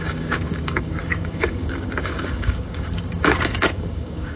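Plastic retaining clips of a BMW Z4 door-sill kick plate popping loose as the plate is pried up with a thin plastic card: small clicks and scrapes, then two sharp snaps about three-quarters of the way in. A low steady hum runs underneath.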